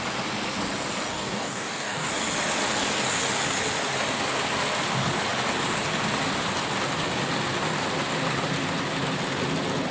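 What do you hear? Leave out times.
Märklin model trains running on the layout's track.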